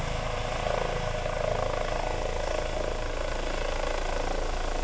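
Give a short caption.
Eurocopter EC135 air-ambulance helicopter lifting off and climbing away, its turbines and rotor running steadily at high power.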